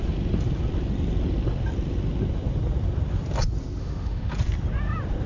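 Chevy solid-axle-swap mud truck driving along a sandy trail: steady engine and drivetrain rumble, with a single sharp knock about three and a half seconds in.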